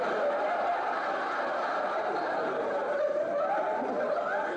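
Sitcom laugh track: a dense crowd of audience laughter that comes in suddenly and cuts off just before the end.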